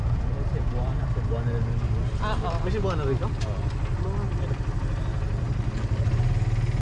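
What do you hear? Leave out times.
Motorcycle engine of a sidecar tricycle running steadily as it cruises along, a continuous low rumble.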